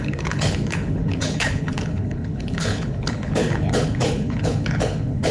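Hard plastic toys clicking and knocking as they are handled, a run of irregular taps with one sharper knock about one and a half seconds in.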